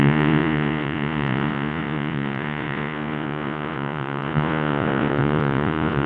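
Diesel truck engines pulling up a grade as a truck passes close and draws away, the engine note fading over the first few seconds. One short tap comes about two-thirds of the way through, and another vehicle's engine and tyres swell as it approaches near the end.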